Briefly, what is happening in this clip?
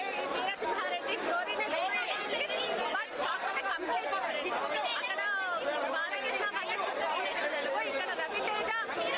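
A woman talking continuously into a microphone, with other people chattering in the background.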